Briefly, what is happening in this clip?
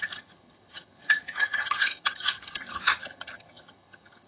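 Two die-cast metal toy cars being turned over in the hands: a run of small clicks and light scrapes as they knock against each other and rub on fingers.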